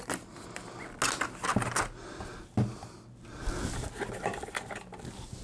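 Cardboard packaging being handled as a camera grip is slid out of its box: scattered sharp clicks and knocks with soft rustling of cardboard and paper in between.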